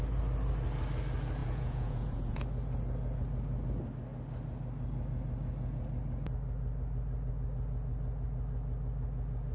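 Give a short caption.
Nissan GT-R R35's twin-turbo V6 idling steadily.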